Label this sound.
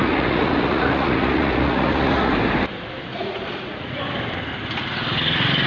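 motorcycle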